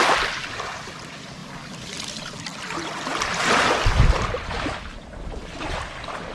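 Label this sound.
sea waves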